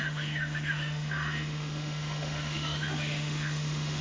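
Steady low hum of a Jungle Cruise tour boat's motor running under way, with water noise around it.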